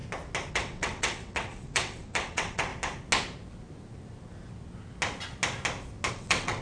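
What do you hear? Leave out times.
Chalk writing on a chalkboard: a quick run of sharp taps and short strokes as letters are written.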